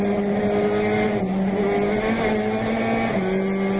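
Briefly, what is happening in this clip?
Peugeot 208 T16 R5 rally car's turbocharged four-cylinder engine, heard from inside the cockpit at stage pace. The revs climb and drop sharply over and over with quick gear changes and lifts off the throttle.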